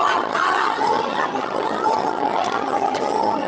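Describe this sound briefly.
Crowd chatter: many voices talking at once.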